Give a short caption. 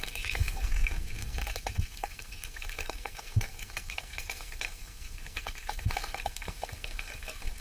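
Underwater sound of a scuba diver breathing through a regulator.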